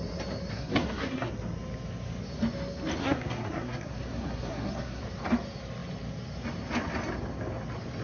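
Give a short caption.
Excavators at work: diesel engines running steadily.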